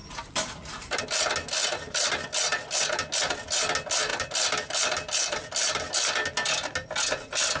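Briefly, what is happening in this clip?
Socket ratchet wrench clicking in quick runs as the bolts and exhaust header nuts holding a motorcycle's refitted muffler are tightened.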